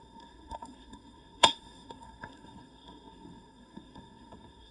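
One sharp knock about one and a half seconds in, among faint scattered taps and clicks, over a low steady room hum.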